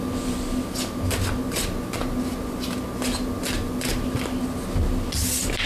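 A deck of oracle cards handled and shuffled by hand: faint, irregular clicks of card against card, with a louder swish of the cards near the end.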